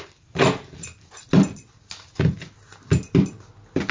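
A deck of tarot cards being shuffled by hand: a string of irregular short slaps and riffles, about seven in four seconds.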